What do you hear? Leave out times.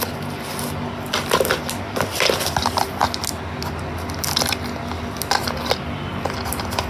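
Hands handling a small cardboard Tomica toy-car box: scattered taps and clicks.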